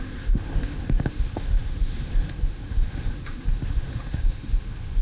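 Wind gusting over the microphone, a rumbling low noise that rises and falls, with water lapping around the wading angler. A few light clicks come about a second in.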